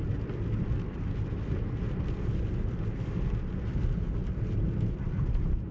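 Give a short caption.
Steady low rumble of a moving car heard from inside the cabin: engine and tyre noise on wet asphalt.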